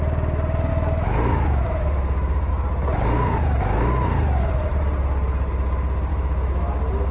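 Honda Dio scooter's single-cylinder fuel-injected engine idling steadily, heard close at the exhaust. The throttle is blipped once about half a second in, then twice in quick succession a little past halfway, the revs rising and falling back to idle each time.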